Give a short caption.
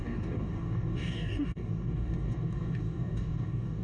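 Car engine running, heard as a steady low hum inside the cabin.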